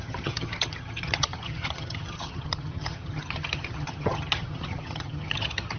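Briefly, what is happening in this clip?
Group of cats crunching dry kibble: a dense, irregular crackle of crisp clicks from chewing, over a steady low hum.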